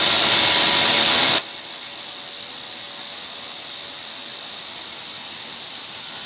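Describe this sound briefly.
Longde D7-1200 electric tile saw running with its blade in a ceramic tile: a loud steady motor whine with grinding noise.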